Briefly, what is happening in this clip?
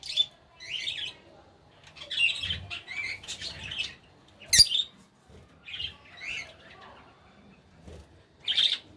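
Several Fischer's lovebirds calling: scattered short, sharp chirps and squawks throughout.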